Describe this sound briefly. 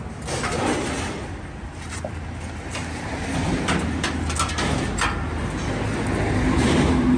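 Street traffic: a steady low rumble of passing vehicles.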